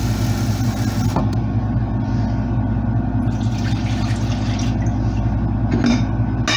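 Tap water running into a glass measuring cup, shut off about a second in, then water poured from the cup into the pressure cooker's pot. Near the end, a few sharp knocks and clinks as a ceramic bowl is handled.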